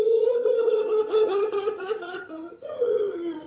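A boy's loud, long vocal outburst: a held high cry that breaks into a rapid pulsing warble like laughter, then glides down in pitch and fades near the end.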